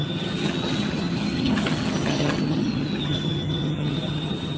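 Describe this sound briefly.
Bustech CDi double-decker bus heard from inside, idling at a standstill with a steady high whine over a low engine hum.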